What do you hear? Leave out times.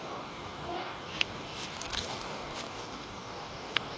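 A chihuahua eating from a bowl and stepping about on concrete.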